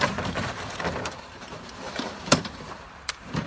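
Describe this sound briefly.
Handling noise from a plastic ice-fishing sled being unhitched from a SnowDog tracked power unit and its seat lifted off.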